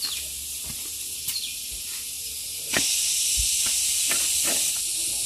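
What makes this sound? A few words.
hiss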